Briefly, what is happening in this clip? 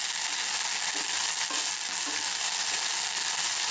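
Shallots, whole spices and ginger-garlic paste sizzling in hot sesame oil in a steel pressure cooker while a wooden spatula stirs them: a steady frying hiss with faint scraping ticks from the stirring.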